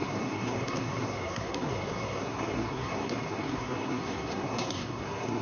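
Steel kitchen scissors snipping through king crab shell, a few sharp clicks, the loudest a quick pair about four and a half seconds in, over a steady machine hum.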